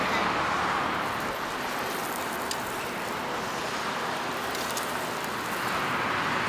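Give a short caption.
Road traffic passing close by, a steady rush of engines and tyres that swells and fades as vehicles go past.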